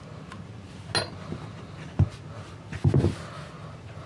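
Handling noise from a pair of steel pincers. A sharp metallic click comes a little over a second in, followed by dull knocks at about two and three seconds as the tool is set down on a carpeted floor. The knocks near three seconds are the loudest.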